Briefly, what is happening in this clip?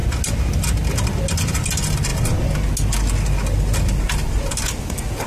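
Small clicks and metal taps from the front transport wheel's steel bracket of a mini tiller being handled at its mounting.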